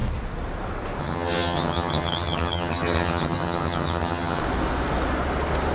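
Outdoor background hiss with a short run of high bird chirps about one and a half seconds in.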